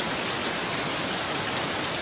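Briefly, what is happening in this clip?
Steady rain falling on a surface: an even hiss with scattered small drop taps.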